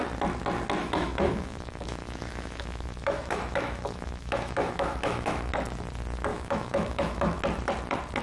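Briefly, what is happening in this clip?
A wooden carver's mallet tapping a carving gouge through a block of white pine, roughing out the wood.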